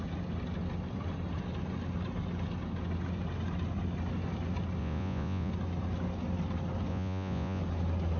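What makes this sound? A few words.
combine harvester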